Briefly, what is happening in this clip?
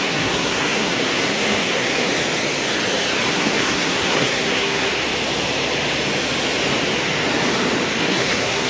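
Pressure washer lance spraying a high-pressure jet of water onto a tractor's bodywork and wheels: a steady, loud hiss.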